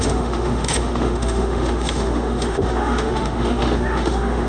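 Close-miked chewing and mouth sounds, with small clicks and taps from fingers picking rice and fried milkfish off a wooden board. One sharper tap comes near three seconds in, over a steady low hum.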